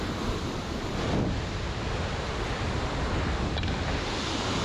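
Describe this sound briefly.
Sea surf washing against coastal rocks, a steady rushing, with wind buffeting the microphone.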